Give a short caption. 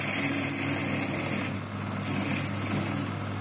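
Electric wood lathe running with a steady hum while its wooden workpiece spins.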